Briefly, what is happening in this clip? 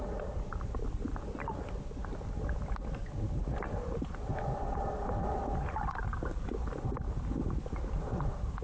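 Underwater ambience heard through a camera held below the surface: a muffled low rumble of moving water with scattered sharp clicks and crackles.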